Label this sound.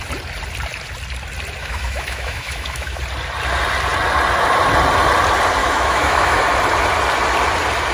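water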